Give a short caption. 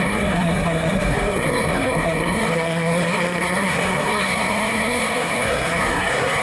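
Small-block V8 of a Small Block Supermodified race car heard from on board at racing speed.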